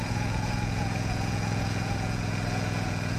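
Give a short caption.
Royal Enfield Super Meteor 650's 648cc parallel-twin engine running under way at low speed.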